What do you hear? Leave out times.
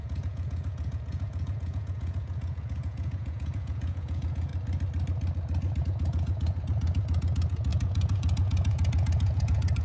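2001 Harley-Davidson Sportster XLH883's air-cooled Evolution V-twin idling steadily through short staggered exhaust pipes.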